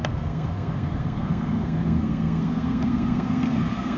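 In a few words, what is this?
car engine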